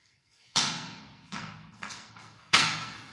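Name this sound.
cricket bat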